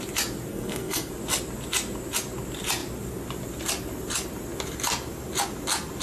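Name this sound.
butane torch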